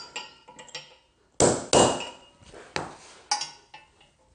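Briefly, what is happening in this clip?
Hammer striking a punch held on the concrete floor through the holes of a steel tire-changer base, marking the anchor hole locations.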